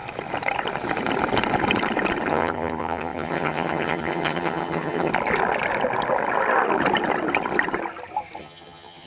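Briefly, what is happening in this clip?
Underwater rushing and bubbling of water and scuba exhaust bubbles against an underwater camera's housing during a drift dive.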